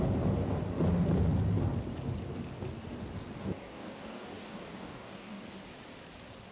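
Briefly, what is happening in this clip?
Thunderstorm.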